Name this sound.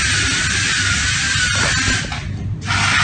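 robot motor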